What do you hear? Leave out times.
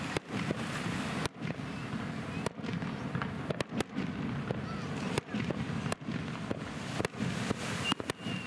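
Aerial fireworks going off.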